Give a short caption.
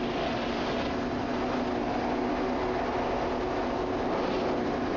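Yamaha GP1800R SVHO WaveRunner's supercharged 1.8-litre four-cylinder engine pulling hard from low revs, its pitch rising quickly as the throttle opens.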